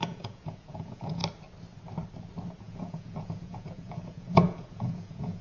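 Screwdriver turning an electrical outlet's mounting screw into the box: small irregular clicks and scrapes of metal and plastic, with one sharper click a little past the middle. The outlet is being snugged down over spacers behind its mounting ears.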